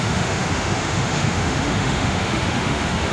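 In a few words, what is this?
waterfall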